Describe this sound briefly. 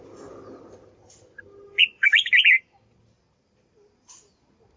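Caged red-whiskered bulbul singing.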